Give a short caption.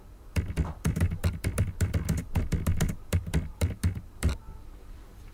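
Typing on a computer keyboard.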